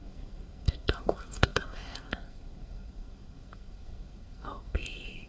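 A woman whispering quietly, with a cluster of short sharp clicks between about one and two and a half seconds in and a breathy whisper near the end.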